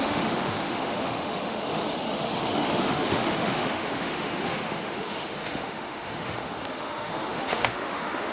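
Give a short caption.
Sea waves breaking and washing over a boulder beach, a steady rushing surf that swells and eases.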